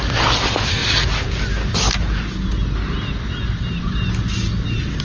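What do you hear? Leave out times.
Baitcasting reel being cast and reeled in from a kayak, with a few sharp clicks and knocks over a steady low rumble.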